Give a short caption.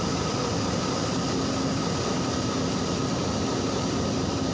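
Tracked rock drill rig running steadily close up, its engine and compressor giving a droning whine.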